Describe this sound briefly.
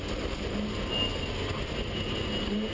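BMW 320/6's straight-six engine pulling hard, heard from inside the cabin.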